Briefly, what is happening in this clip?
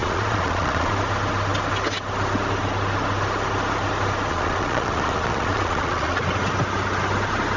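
Farm tractor's diesel engine idling steadily.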